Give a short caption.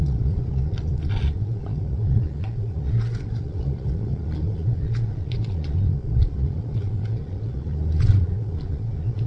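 Small scattered clicks, taps and scrapes of a tool and fingers working texture paste onto a glass bottle, over a steady low hum.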